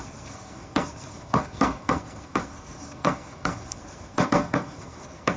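Chalk writing on a chalkboard: a string of short, irregular taps and scratches as letters are chalked out.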